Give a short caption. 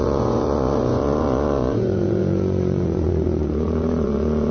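New 125 cc manual-gear ATV engine running under way.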